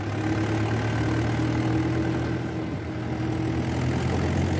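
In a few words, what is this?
tractor engine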